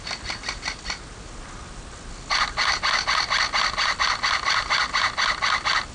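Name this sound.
clicking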